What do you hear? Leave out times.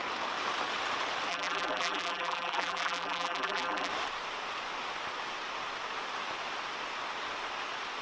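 Steady rain with wind, hissing on a camp tarp and tent.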